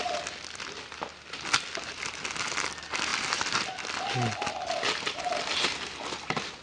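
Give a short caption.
Clear plastic bag around a disposable dust mask being handled, crinkling and rustling irregularly with short sharp crackles.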